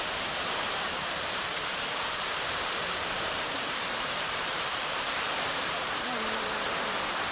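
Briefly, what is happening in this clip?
Water fountain jets spraying and splashing down into the basin: a steady, even rush of falling water.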